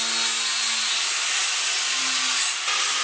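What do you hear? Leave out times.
Stick arc welder crackling in short, irregular bursts as welds are laid on a steel tube frame.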